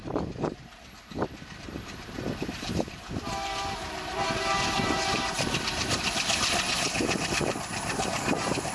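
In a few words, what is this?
freight train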